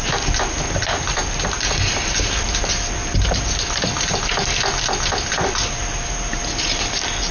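Wooden stir stick scraping and clicking against the bottom and sides of a plastic cup while mixing pigmented casting resin: a faint, irregular run of light clicks and scrapes, with one slightly louder knock about three and a half seconds in.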